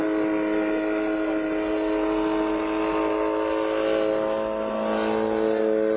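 Engine of a small homebuilt single-seat helicopter running steadily in flight overhead, a continuous pitched hum whose pitch shifts slightly about five seconds in.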